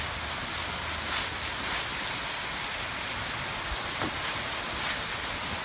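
Steady rushing of the Reidbach waterfall, with a few soft rustling footsteps on fallen leaves.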